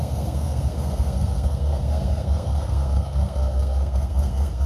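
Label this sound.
car engine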